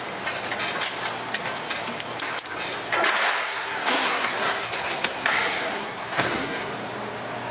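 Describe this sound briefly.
Pallet Chief nail clincher and its pallet line running. Wooden boards and metal parts clatter and knock continuously over a steady machine hum.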